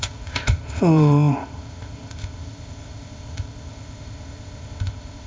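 Computer mouse clicks while scrolling through an on-screen list: a few sharp clicks about half a second in, then faint single ticks every second or so, with a brief grunt-like syllable from the man just after the first clicks.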